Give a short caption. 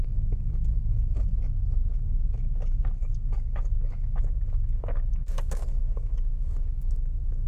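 Close-miked chewing and biting of a pulled pork sandwich on a soft bun topped with french fries, with many small wet clicks and soft crunches as the food is worked over. A steady low hum runs underneath.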